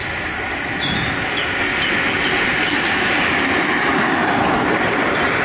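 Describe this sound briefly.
Small birds chirping and calling in the trees, many short high calls throughout.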